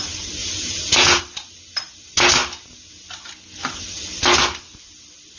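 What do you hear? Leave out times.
Silverline pneumatic air stapler firing staples into softwood, each shot a sharp crack.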